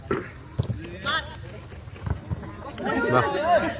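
Players calling out across a football pitch, with a few sharp knocks of the ball being kicked in the first couple of seconds and a louder shout near the end.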